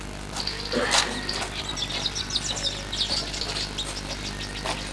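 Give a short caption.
Outdoor ambience.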